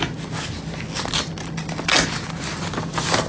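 Paper rustling and crinkling as a paper envelope is opened and a greeting card drawn out of it, with one sharp, louder crackle of paper about two seconds in.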